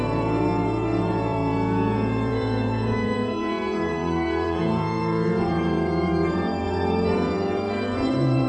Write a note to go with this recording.
ein organist betritt die dorfkirche von st. peter ording und beginnt nach einer weile, ein orgelstueck, vermutlich von bach, zu spielen: an organ-player entering the church of st. peter and starting to play a piece presumably by js bach